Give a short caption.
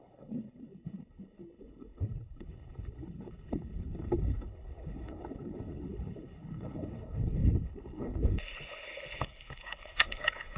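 Water sound picked up by a camera held underwater.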